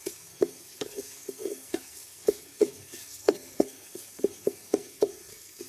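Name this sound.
stirring pot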